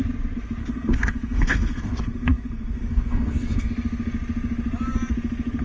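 Dirt bike engine running steadily at low speed, with a few sharp knocks and rattles between about one and two and a half seconds in.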